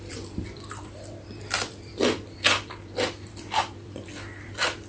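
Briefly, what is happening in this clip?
Close-miked mouth sounds of eating biryani rice by hand.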